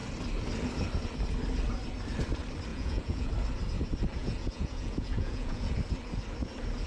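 Wind rushing over the microphone as a mountain bike rolls fast down a dry, dusty dirt trail, with the tyres running on the dirt and the bike knocking and rattling over bumps.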